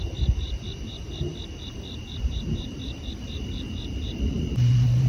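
Crickets chirping in an even rhythm, about four chirps a second over a steady high trill, with irregular low rumbling underneath. The chirping stops about four seconds in, and just after that a loud low steady hum starts suddenly.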